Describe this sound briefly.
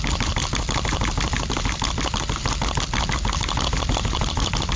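Small electric motor of a miniature DIY flour mill running steadily, with a fast, dense mechanical rattle that does not let up.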